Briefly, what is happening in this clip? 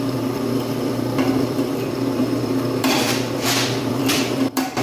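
Floor-standing drill press running steadily while a pilot bit drills through clamped steel plate, a constant motor hum.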